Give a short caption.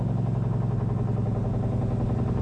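Semi truck's diesel engine heard from inside the cab.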